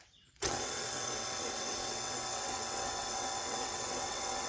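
KitchenAid tilt-head stand mixer's motor switched on, starting abruptly about half a second in and then running steadily as the dough hook begins kneading pizza dough.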